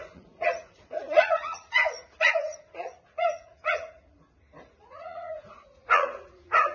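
Dogs yipping and whining excitedly: short, high, pitched barks about twice a second, with a longer drawn-out whine a little past the middle.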